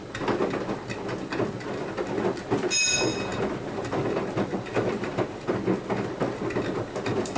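Front-loading washing machine's drum turning in the wash phase, with soapy water and wet laundry sloshing and splashing unevenly inside. About two and a half seconds in there is a brief high-pitched tone lasting about half a second.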